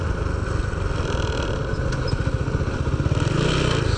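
Small motorcycle engine running while the bike slows down, heard from the rider's seat with road and wind noise.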